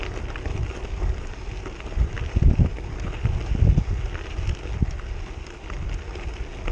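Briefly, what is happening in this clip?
Bicycle tyres crunching over a loose gravel road, a dense patter of small stone clicks over a steady low rumble.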